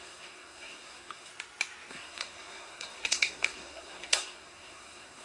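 Hard plastic clicks and knocks as the dust-bin unit of a Proscenic P6 handheld vacuum is unlatched and pulled off. The clicks are scattered, with a quick cluster about three seconds in and the loudest snap about four and a half seconds in.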